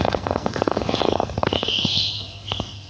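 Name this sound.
budgerigar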